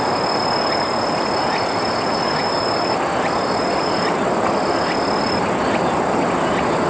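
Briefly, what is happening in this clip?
A dense, steady chorus of calling animals.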